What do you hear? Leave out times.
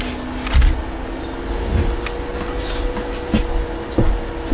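Items being picked up and handled: a series of knocks and thumps.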